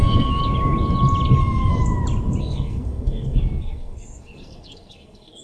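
The tail of an end-logo sting: a low rumble fading out over about four and a half seconds, with a held high ringing tone that stops about two seconds in, over a bed of chirping birds.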